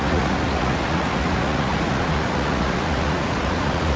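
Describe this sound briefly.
Steady rain falling on wet paving, a constant hiss, with the low rumble of street traffic underneath.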